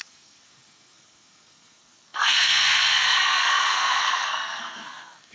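A long open-mouthed sighing exhale from a held deep breath, close to a headset microphone. It starts suddenly about two seconds in and fades away over about three seconds.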